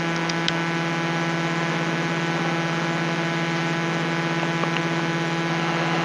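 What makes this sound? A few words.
hum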